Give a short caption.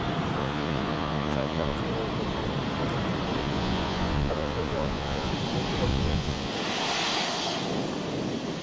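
Airbus A320's twin jet engines running as the airliner rolls past close by: a steady rushing noise.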